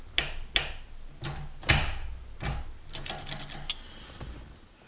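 LMR Econoshift short-throw shifter on a T-5 manual gearbox being moved through the gears: a string of sharp metallic clicks and clunks, about one every half second, as the lever snaps into each gate. The clicks stop about four seconds in.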